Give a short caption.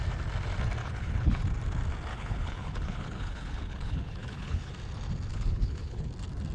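Wind buffeting the microphone with a low rumble, over the faint, wavering whine of an electric RC plane's motor and propeller as the model taxis.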